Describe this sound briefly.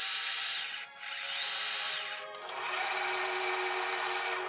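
A hand file and deburring tool scraping across the freshly cut threads of a metal rod spinning in a lathe, deburring the threads.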